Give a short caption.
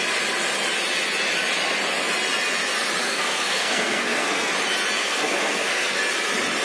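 Gas welding torch flame hissing steadily during brazing.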